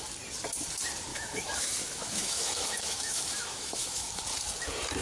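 Small birds chirping in the bush, with scattered sharp clicks, the clearest about four seconds in.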